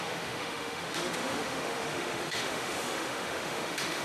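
Steady kitchen hiss broken by four sharp clinks of metal utensils, spread about a second or more apart.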